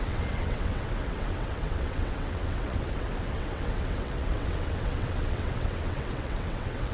pine forest in Hel. roaring sea and some birds
Wladyslawowo, Poland, 14 August 2014, 19:20